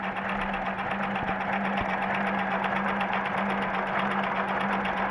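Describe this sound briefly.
Juki computerized sewing machine running at a steady speed while sewing an overlock stitch, with a motor hum under rapid, even needle ticking.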